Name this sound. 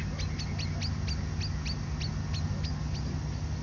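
bird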